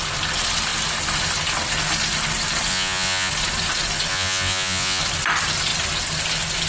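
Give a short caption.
Flour-coated chicken intestines deep-frying in oil over medium heat, a steady sizzle without popping or spattering, which the cook puts down to the flour coating.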